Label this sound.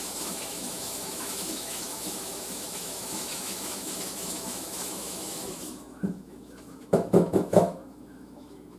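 water tap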